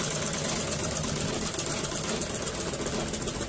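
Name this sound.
sewing machine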